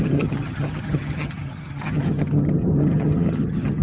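Wind buffeting a phone microphone on a moving mountain bike: a loud low rumble with a few small clicks and rattles. It eases about one and a half seconds in, then picks up again.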